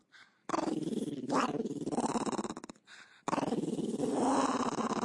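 Small white fluffy dog growling in two long growls of about two seconds each, with a short break between them. Just before, a ginger-and-white cat's drawn-out meow trails off.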